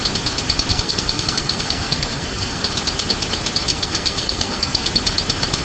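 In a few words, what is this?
computer mouse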